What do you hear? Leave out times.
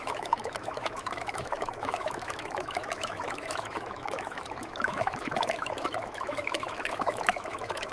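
Shallow river water trickling over rocks beneath an edge of ice and snow: a steady babble made of many small splashes.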